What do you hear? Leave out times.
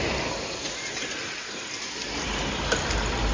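Street traffic noise.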